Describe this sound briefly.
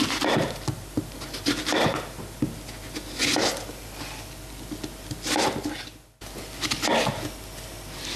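Chef's knife cutting through a zucchini and striking an end-grain wooden cutting board.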